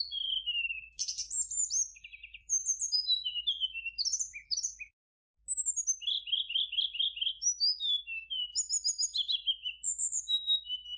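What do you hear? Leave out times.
Tledekan gunung singing a fast run of clear, flute-like whistles, many sliding downward, mixed with quick rattling trills, phrase after phrase with three brief silent breaks.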